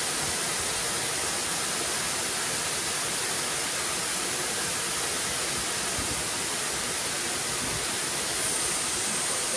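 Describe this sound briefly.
Steady rush of a tall waterfall pouring into its plunge pool.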